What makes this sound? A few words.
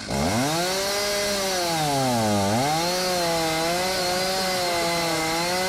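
chainsaw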